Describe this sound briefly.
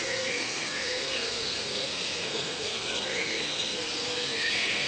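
Chorus of many birds calling and chirping over one another, short rising and falling notes overlapping throughout, over a steady thin high tone and a soft background hiss.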